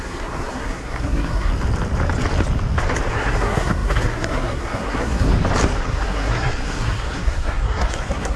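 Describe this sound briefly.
Mountain bike riding a dirt flow trail: wind buffeting the microphone over the rolling noise of the tyres, with the bike knocking and rattling over bumps.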